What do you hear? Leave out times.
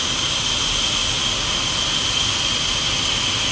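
Su-24's twin AL-21F-3 turbojet engines running on the ground: a steady high-pitched whine over a broad rushing noise.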